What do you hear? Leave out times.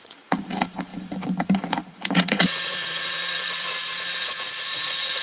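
Sharp clicks from ratcheting quick-grip bar clamps being tightened.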